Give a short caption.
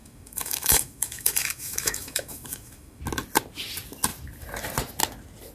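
A handmade paper sticker plaster being peeled from its backing and pressed onto a notebook page.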